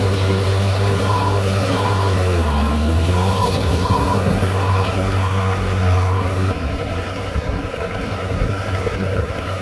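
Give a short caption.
Heavy diesel engine of an earthmoving machine running steadily.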